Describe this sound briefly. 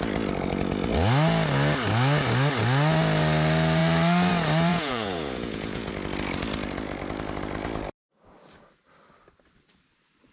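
Two-stroke chainsaw cutting pine limbs up in a tree, revved up and down in about four bursts with the pitch sagging under load.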